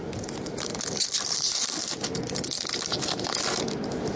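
Foil trading-card pack wrapper crinkling and crumpling in the hands, a dense crackle that starts about half a second in and dies away near the end.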